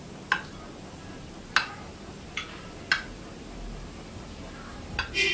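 Metal spoon clicking against a glass baking dish while smoothing mashed potato: sharp single clicks a second or so apart, then a short scraping clink near the end.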